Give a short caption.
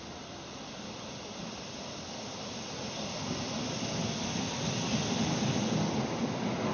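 Berlin U-Bahn F76-type train pulling away from the platform.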